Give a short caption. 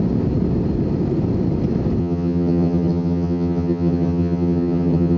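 Airbus A320-216's CFM56 engines at take-off thrust, heard inside the cabin over the wing: a loud, steady engine and airflow noise through the take-off roll, lift-off and initial climb.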